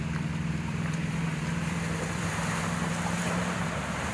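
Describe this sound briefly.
Small hatchback car driving slowly through a flooded pothole.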